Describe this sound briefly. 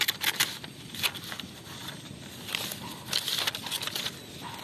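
Sheets of writing paper rustling and crackling as they are handled and folded, in quick irregular crinkles that come and go.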